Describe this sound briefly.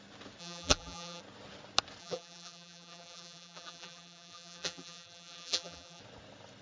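Cats jumping and scrambling over shelves, boxes and papers: scattered sharp knocks and light thumps, about six in all.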